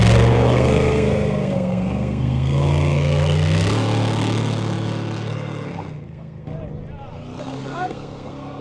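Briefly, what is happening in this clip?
Off-road race truck's engine running steadily during a pit stop.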